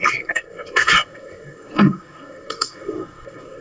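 A handful of irregular clicks and light knocks at a computer desk, the loudest about two seconds in, over a faint steady electrical hum.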